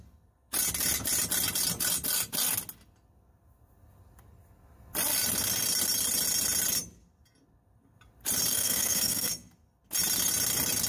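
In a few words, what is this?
impact wrench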